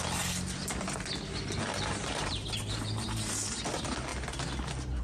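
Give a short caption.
Scattered crunching and clicking of people chewing crunchy cheese-puff balls, over quiet outdoor ambience with a low steady hum underneath and a few faint bird chirps.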